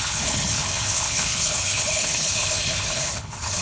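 Cavity wax spray gun spraying steadily as wax is forced through a long wand into the sill cavity. It cuts off briefly near the end, then starts again.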